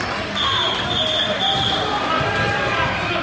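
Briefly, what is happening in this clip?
A basketball bouncing and dribbling on a gym floor, with players and spectators calling out across a large gym.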